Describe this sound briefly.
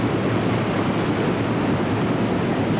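Steady diesel engine noise from a tracked launching tractor driving a lifeboat carriage into the sea, mixed with surf and water washing around its tracks.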